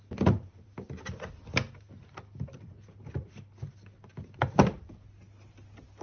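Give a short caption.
A PLUMB hard-shell trolley case being opened and handled.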